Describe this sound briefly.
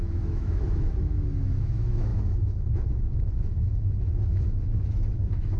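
Dacia Logan Cup race car's engine heard from inside the cockpit under racing load, its note rising and falling as the car accelerates and slows for corners, over a constant low rumble. A steady hiss of tyres and spray on the wet track runs underneath.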